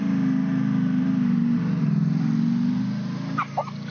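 Sport motorcycle engine running steadily, dropping in level about three seconds in.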